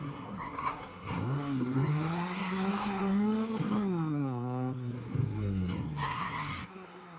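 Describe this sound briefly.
Fiat Cinquecento's engine driven hard through a cone course.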